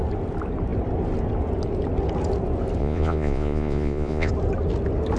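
Steady low background noise with a faint sustained hum and a few soft ticks, one a little clearer about four seconds in.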